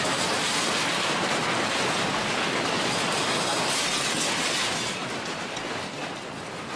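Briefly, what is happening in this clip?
Strong earthquake shaking.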